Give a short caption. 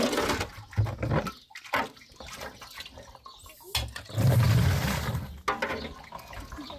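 Liquid being poured or sloshed in several separate bursts.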